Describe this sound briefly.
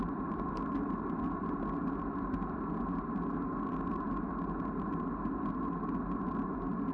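Steady rushing noise of a moving bicycle ride, wind and tyres, picked up by the camera's own microphone.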